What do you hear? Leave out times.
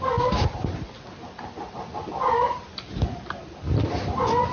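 Eating by hand: fingers pressing and gathering rice on a banana leaf.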